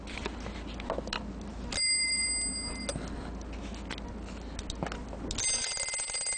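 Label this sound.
clock bell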